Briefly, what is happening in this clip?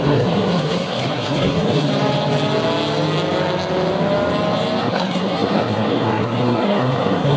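Several race cars passing at speed, their engines revving hard with overlapping pitches that rise and fall as they accelerate, shift and go by.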